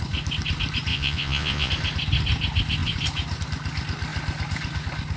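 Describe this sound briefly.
A small engine running steadily, an even low thudding beat.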